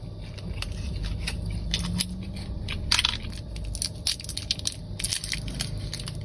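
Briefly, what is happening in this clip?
Close-miked eating: biting and crunching food, with many sharp irregular clicks and crackles, over a steady low hum.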